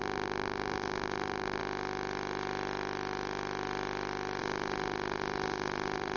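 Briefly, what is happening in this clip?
Steady electrical hum and buzz of many fixed tones, unchanging throughout.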